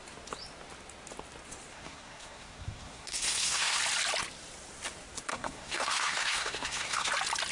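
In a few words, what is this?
water splashing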